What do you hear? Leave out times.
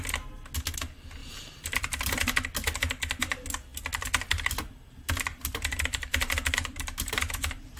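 Typing on a computer keyboard.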